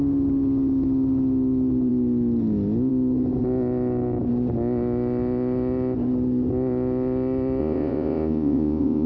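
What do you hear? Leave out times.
Sport motorcycle engine running under way through an aftermarket exhaust.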